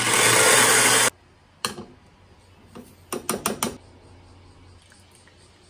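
Electric coffee grinder running for just over a second, a loud grinding noise with a steady motor hum that stops abruptly. A few sharp clicks and clinks follow, a quick run of them about three and a half seconds in.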